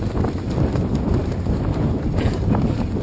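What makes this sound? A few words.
horn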